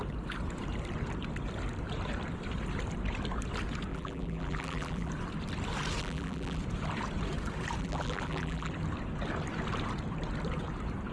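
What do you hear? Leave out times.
Legs wading slowly through shallow estuary water: irregular sloshing and splashing of steps, over a low rumble of wind on the microphone.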